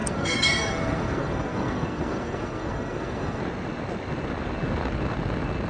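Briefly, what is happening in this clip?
A motorcycle being ridden along a road, its running noise mixed with wind rushing over the microphone in a steady dense roar.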